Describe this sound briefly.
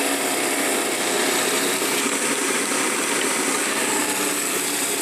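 A homemade belt-driven drum sander runs steadily, its drum of stacked wooden discs turned by an electric motor, with a constant hiss as thin wooden cage bars are pressed against the drum to flatten and true them.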